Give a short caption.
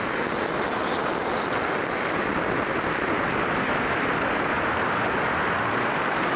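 Loud, steady rush of airflow buffeting the microphone of a camera mounted on a tandem hang glider in flight.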